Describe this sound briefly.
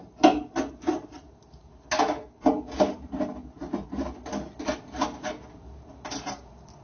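Phillips screwdriver turning out the screws of a Rancilio Silvia espresso machine's stainless steel top cover.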